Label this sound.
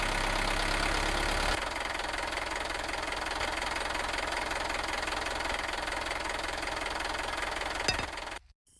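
engine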